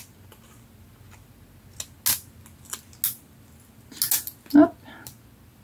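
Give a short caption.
Pinking shears snipping through a paper label: a scattered series of short, crisp snips at irregular spacing, with pauses between cuts.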